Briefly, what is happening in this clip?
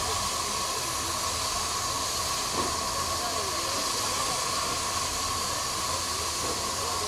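Steam locomotive letting off a steady hiss of steam, with an even tone running through it.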